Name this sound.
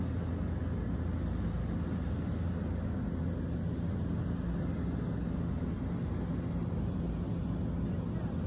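airplane engine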